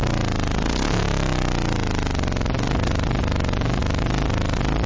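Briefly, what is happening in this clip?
Royal Enfield Bullet 350 single-cylinder engine running through a black aftermarket silencer packed with ceramic wool, recorded close to the tailpipe.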